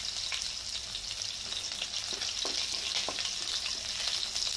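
Green chillies, garlic, mustard and cumin seeds sizzling in hot oil in a kadhai, a steady hiss with scattered crackling pops, while a wooden spatula stirs them. This is a tempering (phodni) frying on high heat.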